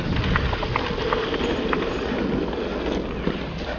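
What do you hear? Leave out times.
Electric mountain bike ridden along a dirt trail: tyre noise with frequent rattling knocks from the bike over bumps, and wind rumbling on the microphone.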